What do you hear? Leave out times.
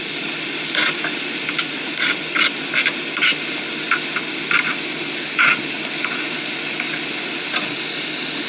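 Chicken spring rolls shallow-frying in hot oil in a pan: a steady sizzle with scattered pops and crackles from the oil.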